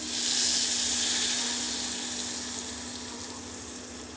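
Hot water poured from a small steel pot into a steel bowl of fried dried elephant foot yam pieces, splashing with a hiss that is loudest in the first second or so and then eases off as the pour goes on.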